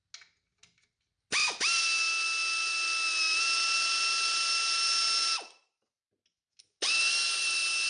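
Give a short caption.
Pneumatic air ratchet free-spinning long case bolts out of an ATV engine's clutch cover.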